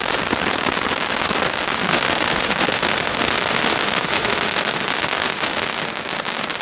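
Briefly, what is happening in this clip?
Ground firework fountain spraying sparks with dense, rapid crackling.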